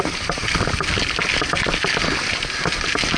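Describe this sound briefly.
Scott Aspect 35 mountain bike riding fast down a dirt singletrack: a dense crackle of the tyres over loose dirt and stones, with the bike rattling.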